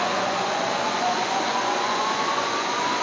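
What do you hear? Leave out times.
Pink Line monorail train running.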